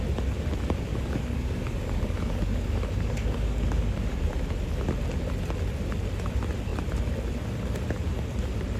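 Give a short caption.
Steady rain falling on a river's surface, an even hiss scattered with many small separate drop hits.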